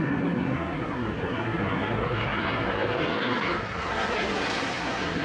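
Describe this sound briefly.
Space Shuttle orbiter Discovery gliding in unpowered on final approach, no engine running.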